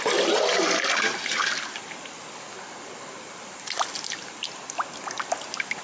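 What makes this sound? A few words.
water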